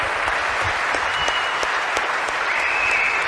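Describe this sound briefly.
Theatre audience applauding steadily, dense clapping with a few short high whistles.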